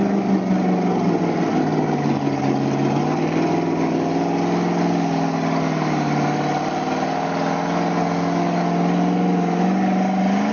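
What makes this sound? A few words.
truck engine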